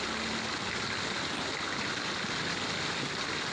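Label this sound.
ambient noise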